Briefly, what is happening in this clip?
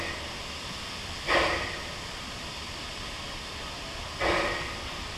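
Steam locomotive hissing steadily, with four short, louder bursts at uneven spacing.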